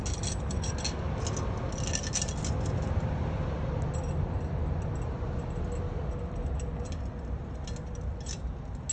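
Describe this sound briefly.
Heavy steel tire chain links clinking, jangling and scraping as a spring tensioner's leg is levered tight onto the side chain of a large tractor tire chain.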